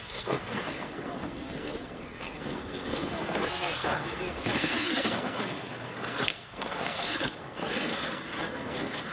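Radio-controlled monster truck running on a dirt track, its motor surging on and off as the tyres spin and throw up loose dirt, with people talking in the background.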